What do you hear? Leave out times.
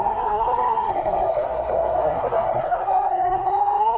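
Outdoor civil defense warning siren wailing.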